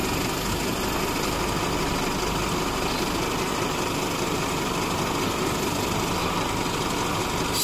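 Skip loader truck's diesel engine running steadily while the truck carries a skip container hung from chains on its lifting arms, with a short click about seven and a half seconds in.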